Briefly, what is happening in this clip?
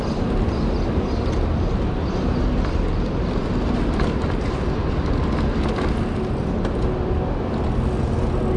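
Steady rumble of a bike-share bicycle being ridden along city streets, picked up by a GoPro mounted on it: wind on the microphone and tyre noise, with street traffic around.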